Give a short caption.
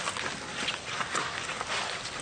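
Rubber-gloved hands rubbing wet red-pepper kimchi seasoning into salted napa cabbage leaves in a stainless steel bowl: irregular wet smacks, squelches and leaf rustles.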